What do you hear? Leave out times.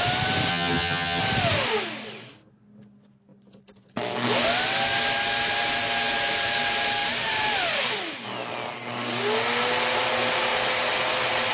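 Corded electric drill spinning a small metal toy-car axle against sandpaper to sand the rust off it. It runs in about six bursts; each time the motor whine rises as the trigger is pulled and falls away on release, with short pauses between.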